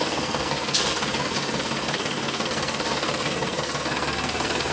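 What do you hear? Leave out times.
A motor running steadily with a low, rough, knocking rumble. It starts and stops abruptly.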